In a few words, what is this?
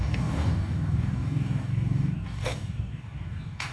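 vehicle engine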